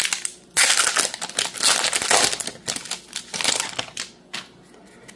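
Foil wrapper of a Magic: The Gathering collector booster pack being torn open and crinkled by hand as the cards are pulled out, in several crackly bursts that die away about a second before the end.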